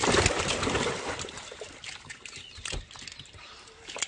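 Wet rustling and scattered knocks of a cast net and fish being handled on a boat, louder in the first second or so, with one sharp knock about three seconds in.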